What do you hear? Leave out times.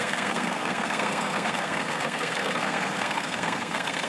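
Motorized rail cart running steadily along the track, its engine and wheels on the rails making a constant noise.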